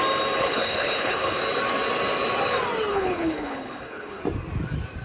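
Small electric air pump motor running with a steady whine, then switched off about three seconds in and winding down with a falling pitch; a few low bumps follow near the end.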